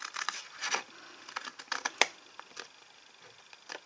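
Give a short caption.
Small craft scissors snipping into white cardstock along a score line.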